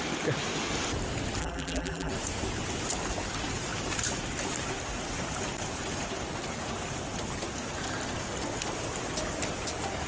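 Steady rush of water flowing down a concrete canal and spilling over a small weir, with wind noise on the microphone and a few faint ticks near the end.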